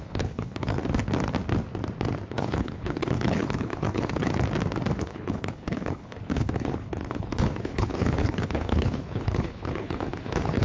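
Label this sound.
fireworks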